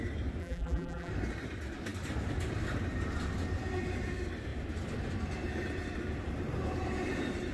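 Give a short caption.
Doublestack intermodal well cars rolling past close by: a steady rumble and clatter of steel wheels on rail, with short high-pitched wheel squeals that come and go.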